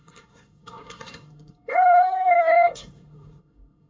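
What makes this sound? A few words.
human voice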